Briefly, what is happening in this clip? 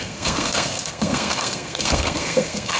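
Hands squeezing and kneading raw ground moose meat with chopped onions and peppers in a metal pot, making irregular short squelches and crackles.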